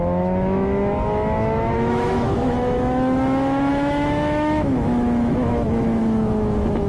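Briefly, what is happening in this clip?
Motorcycle engine, heard from the rider's seat, pulling hard through the gears.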